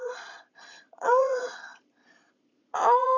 Sound effects > Human sounds and actions
Fast sex recorded by my wife. Had a lot of fun!